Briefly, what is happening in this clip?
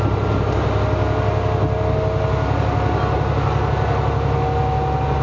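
Diesel railcar engine running under power as the train pulls away and gathers speed, heard from inside the car: a steady low drone with a whine that climbs slowly in pitch.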